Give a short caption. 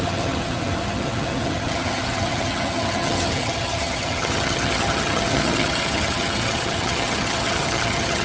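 Tractor-driven Dashmesh paddy thresher running.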